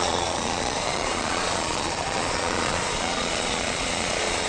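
Small engine-driven machine running steadily and loudly, with one sharp knock near the end.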